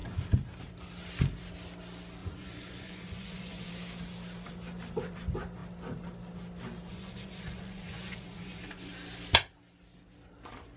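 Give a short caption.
Cloth wiping and rubbing across a bathtub surface.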